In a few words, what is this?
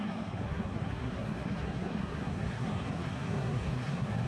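wood chipper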